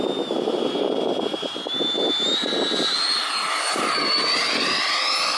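Electric ducted fan of an RC F-22 Raptor jet, a 70 mm ten-blade Changesun fan on a BL-32 motor, whining high as the model makes a low pass. The whine rises in pitch and swells as it flies by, loudest about four seconds in.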